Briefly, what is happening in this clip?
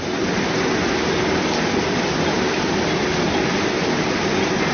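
Automatic mooncake packing line running.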